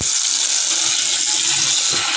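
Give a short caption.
Pieces of fish sizzling in hot oil in a frying pan, a steady crackling hiss that starts suddenly as the first piece is laid in.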